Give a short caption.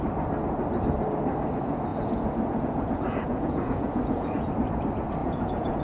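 Steam locomotive working a train in the distance: a steady rumble from the engine and train.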